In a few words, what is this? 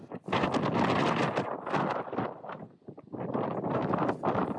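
wind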